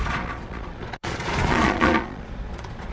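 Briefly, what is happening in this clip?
Loose candy poured into a stainless steel bowl.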